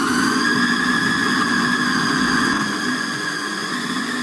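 Electric food chopper's motor running at full speed, blades chopping mutton mince with spices and a bread slice: a steady whine that rises slightly at first as the motor spins up, then cuts off abruptly near the end.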